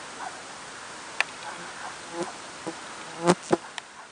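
Steady insect buzzing, with a few short squeaky calls and a brief cluster of sharp flutters and clicks about three and a half seconds in.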